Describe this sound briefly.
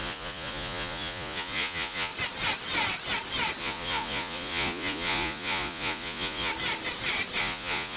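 Large wood lathe spinning a redwood blank while a turning tool cuts into it, a steady rough cutting noise with a fast, even chatter.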